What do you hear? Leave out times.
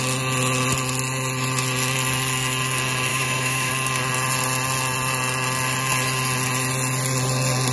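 Wire-fed arc welding by an automatic deep-groove welding machine on a hydraulic cylinder rod end: a steady arc hiss over a constant low hum.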